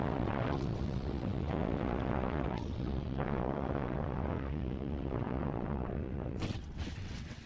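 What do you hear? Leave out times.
Onboard-camera audio of a Ritewing Z3 flying wing in flight: heavy wind rushing over the camera with a steady electric motor and propeller whine.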